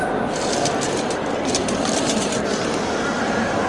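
FTC robot's intake wheels and track conveyor running, drawing a glyph cube in and carrying it up through the robot, with a run of light clicks and rattles over steady background noise.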